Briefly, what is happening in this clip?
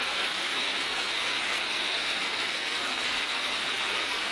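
Handheld angle grinder grinding a steel shaft as it turns in a lathe: a loud, continuous high-pitched grinding hiss with a faint steady whine, unbroken throughout.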